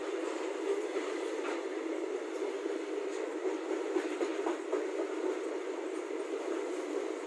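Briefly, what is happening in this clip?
Covered freight wagons of a passing goods train rolling by close at speed: a steady loud rush and rattle of wheels on rails, with a few sharp knocks.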